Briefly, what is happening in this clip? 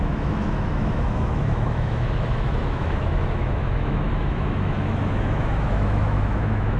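Continuous road-vehicle noise: engines running with a steady low hum over a wash of traffic sound.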